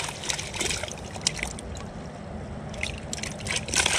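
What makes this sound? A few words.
water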